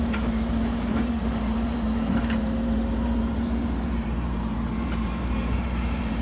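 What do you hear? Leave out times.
Hidromek crawler excavator's diesel engine running steadily under load, with a few sharp knocks from the working machine.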